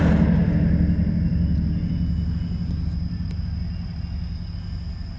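A sudden deep boom that carries on as a low, ringing rumble, slowly fading, with a faint steady high whine underneath.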